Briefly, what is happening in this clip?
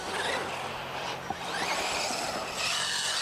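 Electric RC monster truck's motor whining as it revs up and drops off again and again, with a few sharp knocks of the truck hitting the dirt.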